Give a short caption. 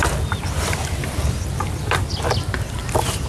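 Pond water splashing and dripping in small irregular spurts as a wet trammel net is lifted by hand out of the water, over a steady low rumble.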